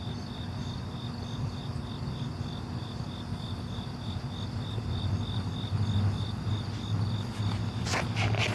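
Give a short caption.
Crickets chirping in a steady, pulsing high trill over a low rumble of distant traffic.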